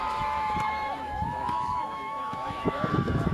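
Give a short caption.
Players on a soccer field shouting short calls to one another, over outdoor ground noise with low thumps.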